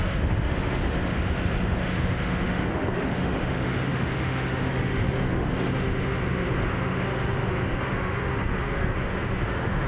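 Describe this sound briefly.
Airboat engine and propeller running in a steady, loud drone, its pitch drifting slightly as it moves on the water, with some wind noise on the microphone.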